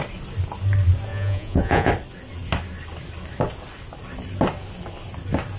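Crab-stick salad being tossed by hand in a large plastic bowl: a series of short, sharp taps and knocks, roughly one a second, with the loudest pair about one and a half seconds in.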